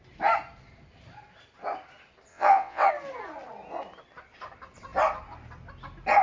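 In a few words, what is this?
dog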